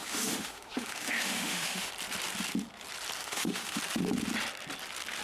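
Thin plastic bag crinkling and rustling as it is handled and opened to tip out taro seed corms, with a few sharp knocks among the rustling.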